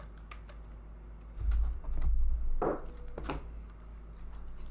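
Trading cards and packs being handled on a tabletop: a few light clicks, then a dull low rumble with two sharp clicks about three seconds in, followed by soft rustling.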